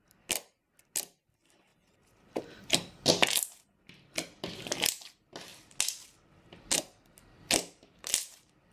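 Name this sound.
slime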